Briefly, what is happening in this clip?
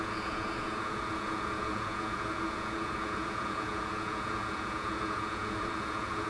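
Hot air rework station blowing steadily, heating a small component so it can be desoldered from a logic board.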